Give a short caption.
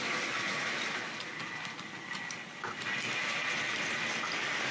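Model train running round the layout track.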